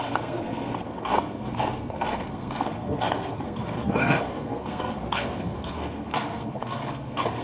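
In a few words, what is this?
footsteps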